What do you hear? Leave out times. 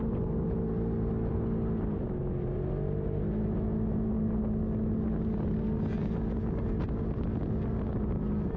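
Polaris RZR XP 4 side-by-side's engine pulling across sand.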